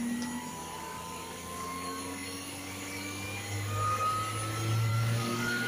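A Chinese 500 W ER11 DC CNC spindle motor running and being sped up. Its whine rises slowly in pitch and grows louder, and is loudest near the end.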